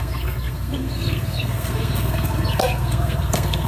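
Chick peeping over and over in short, high, falling peeps, with a few lower clucks from chickens, over a steady low hum. A sharp click sounds a little before three seconds in.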